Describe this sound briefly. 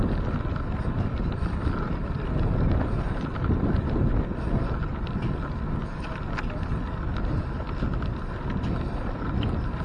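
Wind buffeting an action camera's microphone on a moving bicycle, over the rumble of wide 700x45c tyres rolling on concrete. A few sharp clicks or rattles from the bike.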